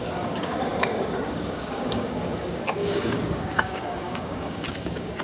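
A person chewing food with wet mouth clicks and lip smacks, about once a second.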